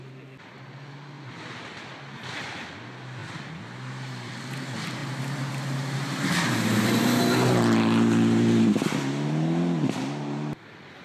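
Rally car engine at full throttle, shifting up through the gears as it approaches, then passing close with loose gravel and leaves sprayed up. The engine note falls away as it recedes, and the sound drops off sharply about ten and a half seconds in.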